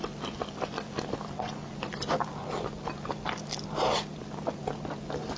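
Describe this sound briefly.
Close-miked eating of mala xiang guo: biting and chewing the spicy stir-fried greens and other pieces, with wet mouth smacks and short sharp clicks throughout. A steady low hum runs underneath.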